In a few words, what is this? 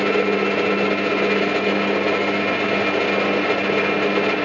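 drill press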